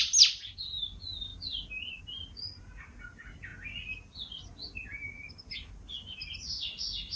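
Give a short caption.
Domestic canaries singing: long songs made of rapid trills, each trill held on one pitch before jumping to another.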